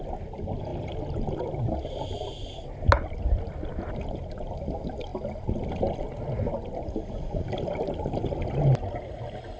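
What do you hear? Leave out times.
Scuba breathing heard underwater: a continuous muffled, bubbling rumble of exhaled air from a regulator.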